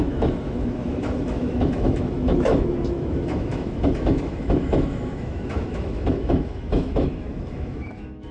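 Chōshi Electric Railway train running, heard from inside the car: a steady rumble with frequent irregular knocks and clatters, the sharpest about two and a half seconds in. It dies down near the end.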